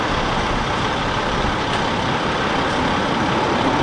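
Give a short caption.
Bombardier Flexity Outlook streetcar running along the street amid road traffic, its wheels and running gear giving a steady rumble.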